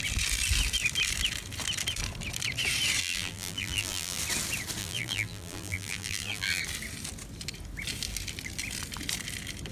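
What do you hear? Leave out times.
Young chickens clucking and peeping.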